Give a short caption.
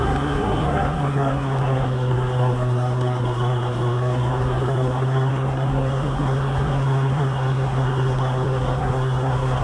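Quad bike engine running steadily in low range as it drives along a gravel track.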